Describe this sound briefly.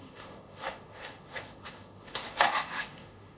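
Shredded lettuce tossed by a gloved hand in a bowl with a creamy dressing.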